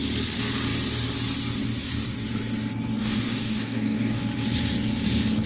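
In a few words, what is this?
lathe sanding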